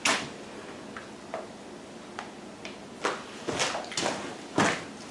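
Tools being handled and set down: several soft knocks and clicks at irregular spacing, with quiet room tone between.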